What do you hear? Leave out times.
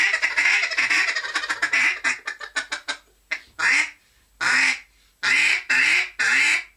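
A Cadence duck call blown in a hunting sequence that imitates a hen duck. Runs of rapid quacks and fast chatter are broken by short pauses.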